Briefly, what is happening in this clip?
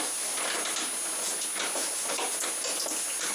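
Winding up the weight of a homemade gravity-powered boat by hand.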